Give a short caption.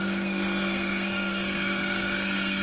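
KC1530 CNC wood-turning lathe with double blades cutting a spinning wooden spindle: a loud, steady machine hum with the hiss of the blades shaving wood.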